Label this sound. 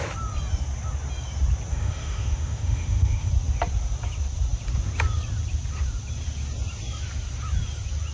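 pump sprayer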